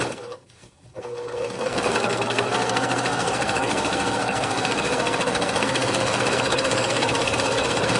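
Brother PQ1500SL single-needle straight-stitch sewing machine running fast, its needle stitching steadily through a quilt sandwich during free-motion quilting. About half a second in it stops briefly, then starts again with a rising whine as it picks back up to speed.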